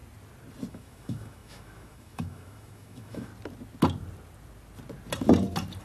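Scuffs and knocks of a cat being held and pushed down over a dish on wooden floorboards: scattered light clicks, a sharp knock about three and a half seconds in, and a louder cluster of knocks and scrapes near the end.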